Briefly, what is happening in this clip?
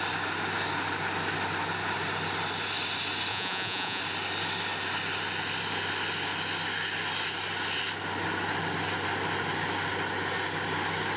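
Truck-mounted borewell drilling rig running steadily: a loud, even engine and compressor drone with a low hum.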